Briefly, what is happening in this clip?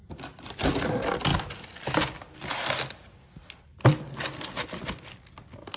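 Tissue paper crinkling and rustling as a pair of sneakers is handled and lifted in a cardboard shoebox, in irregular bursts.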